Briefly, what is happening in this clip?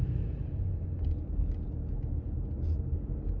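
Engine and road noise from inside a moving car's cabin.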